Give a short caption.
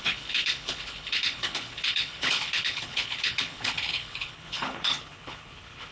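A bicycle drivetrain turned by hand while shifting through the rear gears.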